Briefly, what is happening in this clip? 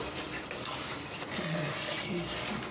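Dishes being scrubbed by hand in a stainless-steel kitchen sink: a steady rubbing scrape.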